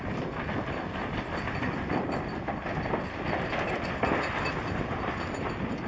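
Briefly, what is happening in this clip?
Farm tractor pulling an Ag Shield land roller across a field, the engine running with the roller clattering along.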